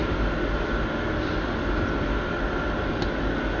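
Steady low background hum and rumble, even in level throughout, the room's machinery or ventilation noise.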